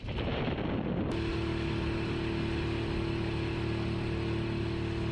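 Wind buffeting the microphone, then, from about a second in, a Honda 5 hp four-stroke outboard motor running at a steady speed with an unchanging pitch.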